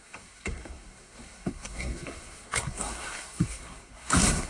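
Footsteps knocking up a camper's entry steps and onto its floor, a few separate thumps about a second apart, then a louder thud near the end.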